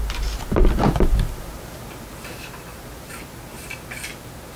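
A quick run of four or five sharp clicks and knocks about a second in, followed by faint scattered ticks of objects being handled.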